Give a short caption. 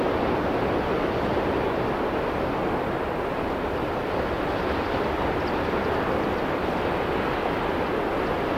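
Ocean surf breaking and washing onto the shore, a steady rushing noise with no single wave standing out.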